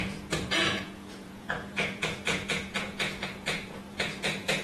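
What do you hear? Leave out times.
Knife scoring a raw phyllo chicken pie in its baking dish.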